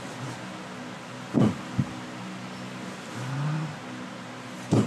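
A few sharp knocks over quiet room tone: a loud one about one and a half seconds in, a softer one just after it, and another near the end.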